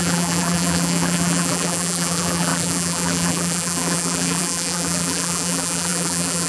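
Steady outdoor background noise: a low hum under an even hiss, with a faint high, steady whine, and no distinct events.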